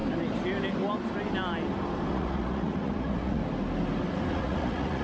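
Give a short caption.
TransPennine Express Class 185 diesel multiple unit arriving along the platform and passing close by: a steady diesel engine drone over wheel and rail noise, from its Cummins underfloor engines.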